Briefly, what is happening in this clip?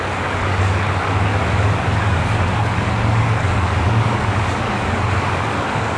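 Steady rush of a fast, shallow creek running over rocks.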